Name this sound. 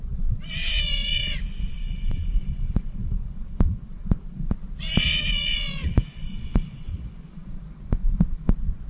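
sea otter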